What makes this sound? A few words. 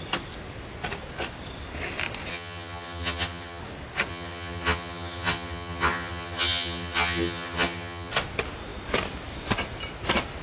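hoe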